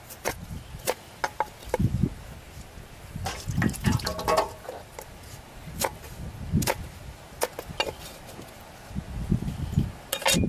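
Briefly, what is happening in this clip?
A cleaver chopping lemongrass stalks on a wooden chopping board.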